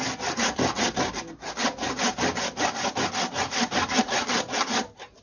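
Hand saw cutting into a wooden door post with fast back-and-forth strokes, about five a second, stopping shortly before the end.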